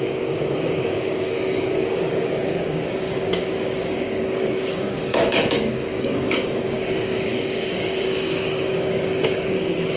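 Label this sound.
forge blower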